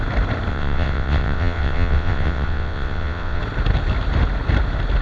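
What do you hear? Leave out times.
Honda NC750X parallel-twin motorcycle running at road speed, its engine steady under a heavy low rumble of wind buffeting the microphone.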